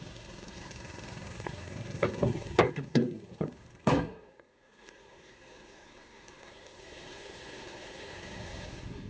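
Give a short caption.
Kia Morning's small petrol engine idling steadily, louder where it is heard close up in the engine bay.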